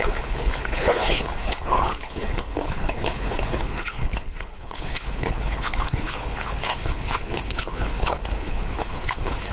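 Close-miked biting and chewing of a frozen pink ball-shaped treat: many sharp crunching clicks and crackles from teeth and mouth.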